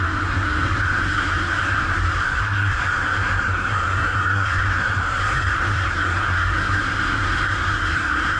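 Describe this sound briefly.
Honda CBR1000RR sportbike's inline-four engine running at road speed under a steady rush of wind and road noise. The engine note climbs slowly several times and drops back in between.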